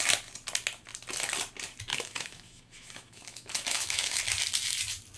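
Shiny foil wrapper of a Panini Prizm football card pack crinkling and tearing as it is ripped open by hand, in short bursts at first, then a longer stretch of crinkling near the end.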